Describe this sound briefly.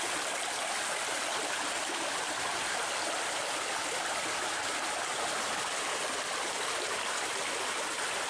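Shallow creek running over stones: a steady rush of water.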